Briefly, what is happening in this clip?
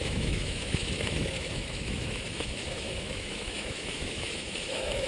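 Mountain bike rolling down a dirt and gravel track: a steady rushing noise of wind on the microphone and tyres on the ground, with a few light rattles from the bike.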